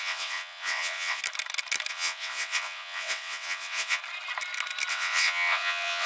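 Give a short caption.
Quick sharp clicks, taps and knocks of hard plastic as a PVC pipe frame is worked by hand.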